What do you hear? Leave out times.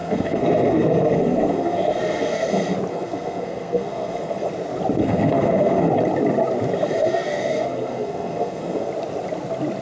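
Scuba diver breathing through a regulator underwater.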